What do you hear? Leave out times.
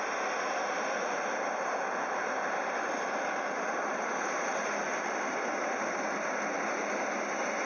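Boeing 777-300ER's twin GE90 turbofan engines at taxi power as the airliner taxis close by: a steady, loud jet rush with no change in pitch.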